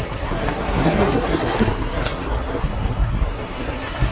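Wind buffeting the microphone as a low rumble, over small sea waves washing and splashing against rocks.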